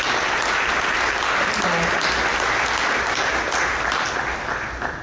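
Audience applauding, a dense patter of hand claps that thins out near the end.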